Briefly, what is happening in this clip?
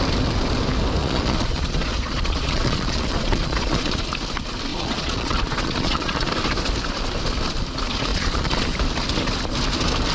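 Mountain bike descending a rough, stony track: steady rumble of tyres over gravel and rock with the bike rattling, mixed with wind rushing over the microphone.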